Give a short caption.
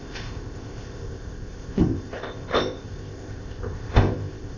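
Steady room noise with a handful of short, sharp knocks and clunks, five in all.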